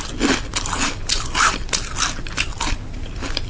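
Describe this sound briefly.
Close-miked crunching of crisps being bitten and chewed, a rapid run of sharp crackles.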